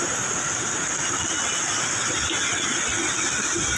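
Steady high-pitched insect chorus, crickets or cicadas in the surrounding forest, chirring without a break.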